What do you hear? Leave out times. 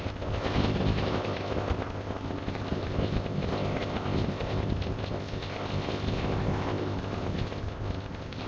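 Boeing 777-300's twin jet engines at takeoff power, a loud, steady rumble carried across the airfield, mixed with wind buffeting the microphone.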